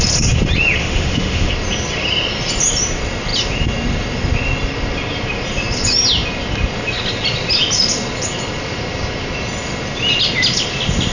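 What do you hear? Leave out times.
Songbirds chirping and singing on and off over a faint steady insect drone, with wind buffeting the microphone in low rumbles now and then.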